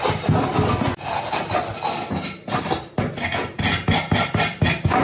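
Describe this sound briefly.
Hand wire brush scraping flaking red paint and rust off a generator's metal fan shroud and recoil starter cover in quick back-and-forth strokes.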